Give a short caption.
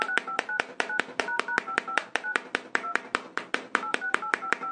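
Smartphone dialer keypad beeping with touch tones as keys are tapped quickly with the tip of a hex key, each press a sharp tap with its short two-note beep.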